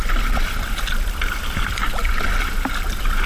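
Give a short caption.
Sea kayak being paddled on open water: paddle blades dipping and water splashing and lapping against the hull.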